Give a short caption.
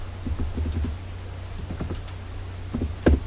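Typing on a computer keyboard.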